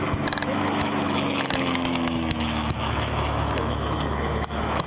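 A low-flying single-engine propeller plane passes, its engine note falling in pitch about two to three seconds in, over a steady rumble and a few sharp cracks.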